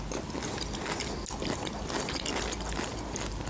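Close-miked chewing of a bite of food: irregular small mouth clicks, one louder about a second in.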